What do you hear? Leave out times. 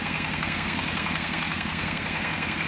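Engine-driven bandsaw sawmill running steadily with its throttle up, the engine's fast even beat under a steady high-pitched hum.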